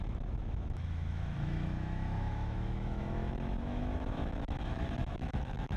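BMW F 750 GS's 853 cc parallel-twin engine pulling hard under acceleration, its pitch rising steadily from about one and a half seconds in, heard from on the bike over wind rush.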